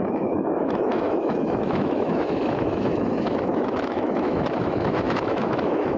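Motorcycle engine running while being ridden, mixed with steady wind noise on the microphone.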